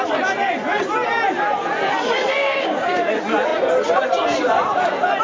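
Chatter of several people talking over one another, with overlapping voices throughout and no one voice standing out.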